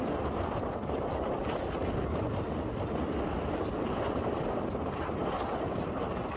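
Strong, sustained wind buffeting the microphone, a steady low rumble with no let-up.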